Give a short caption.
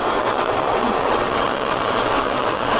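Canister vacuum cleaner running steadily.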